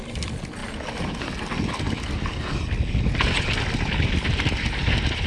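Mountain bike rolling fast down a dirt trail: wind rushing over the microphone and knobby tyres rumbling on packed dirt, growing louder as the bike picks up speed. A few sharp clicks right at the start.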